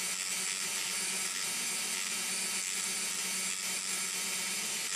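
Rotary tool with a thin cut-off disc running steadily and cutting into a diecast metal truck body, its motor hum under a gritty hiss that swells each time the disc bites into the metal.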